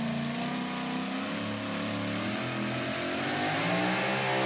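Supercharged engine of a Ford pickup pulling truck running at full throttle under load as it pulls the sled, its pitch climbing slightly and getting louder. It cuts off abruptly near the end.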